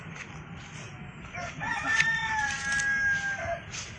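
A rooster crowing once, about halfway in: one long call of about two seconds, held level in pitch and dipping just before it ends.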